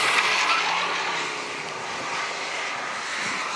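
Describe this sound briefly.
Performance SUVs' V8 engines running hard on a race circuit.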